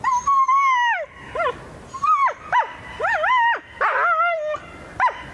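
Ten-month-old husky whining and yelping in a quick run of about ten high calls that bend up and down in pitch. One drawn-out whine comes about half a second in and a lower, wavering call comes near the end.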